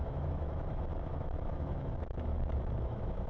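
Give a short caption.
City bus running, heard from inside the cabin: a loud low rumble with a steady hum.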